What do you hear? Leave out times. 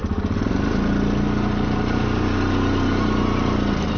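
Quad bike (ATV) engine running while riding.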